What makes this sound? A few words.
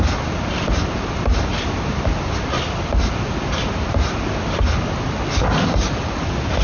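computer mouse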